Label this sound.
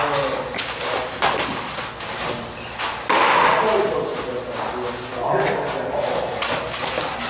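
baseball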